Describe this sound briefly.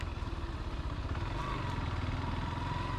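Vehicle engine running steadily at low revs as it is driven slowly.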